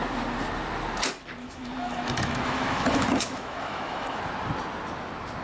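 Passenger doors of a Siemens-Duewag U2 light rail car opening with a sharp clunk about a second in, cutting off the steady hum heard inside the car. A few sharp knocks follow about three seconds in, then a steady outdoor background.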